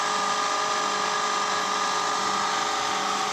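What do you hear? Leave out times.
Vertical milling machine running steadily, its motor and spindle giving a constant whine of several held tones over a mechanical hum.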